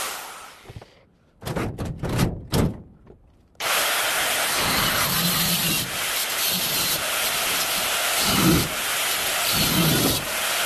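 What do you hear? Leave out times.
Angle grinder cutting through the sheet-steel cabinet of a washing machine.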